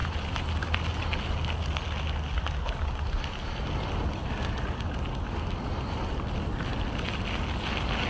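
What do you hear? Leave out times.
Wind buffeting the microphone of a camera riding along on a moving bicycle: a steady low rumble with a higher hiss, and scattered faint clicks and rattles.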